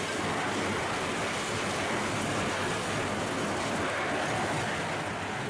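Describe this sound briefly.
Demolition excavators at work on a reinforced-concrete building: a diesel engine hum under a steady rush of crumbling, falling concrete debris.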